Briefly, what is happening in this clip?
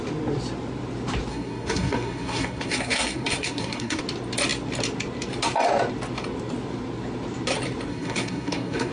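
Irregular small clicks and taps over a steady low hum.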